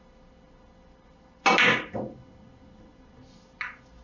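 Carom billiard balls and cue: two sharp clacks in quick succession, the cue tip striking the cue ball and the cue ball hitting the first object ball, then a softer knock a moment later. Near the end a single light click as the cue ball meets the red ball, completing the point.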